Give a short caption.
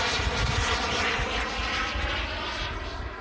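Single JetsMunt 250 model turbine of a large RC F-22 Raptor jet flying past.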